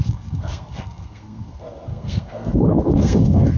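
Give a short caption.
A Boston Terrier giving short, intermittent vocal sounds, mixed with a person's voice and a low rumble.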